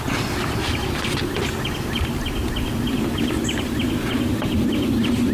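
Small clicks and knocks of gloved hands working a plastic quick-connect hose fitting and its wire retaining clip in a car engine bay, over a steady low hum that grows louder near the end. A faint, quick, even ticking runs from about one and a half seconds in to about six.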